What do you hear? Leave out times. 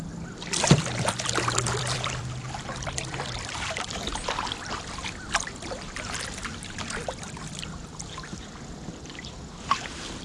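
Small fishing boat on the water: water lapping and small knocks on the hull.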